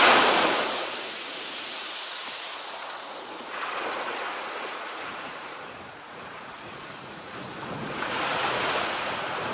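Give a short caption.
Small surf breaking and washing up a sandy beach.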